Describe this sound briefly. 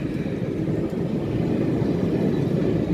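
A train of vintage passenger coaches rolling past.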